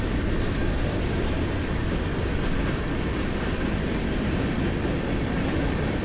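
Freight train passing along the shore: the steady noise of rolling railcars.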